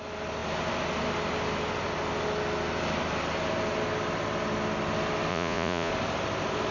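Concrete mixer truck running at a steady engine speed, a loud, even mechanical noise with a fixed hum.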